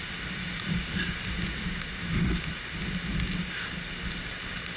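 Muffled low rumble of wind buffeting the camera microphone, mixed with surf breaking on the rocks, with one louder thump about two and a half seconds in.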